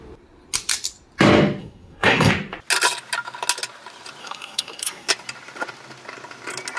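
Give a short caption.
Irregular sharp clicks, taps and small rattles of wires with crimped ferrules and plastic DIN-rail breakers and a changeover switch being handled and fitted in an electrical panel. A few separate knocks come first.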